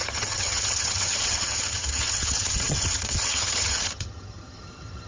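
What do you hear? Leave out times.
Flux-core wire-feed (MIG) welder arc crackling and sizzling steadily as a bead is laid along a 14-gauge steel plate T-joint with .035 flux-core wire.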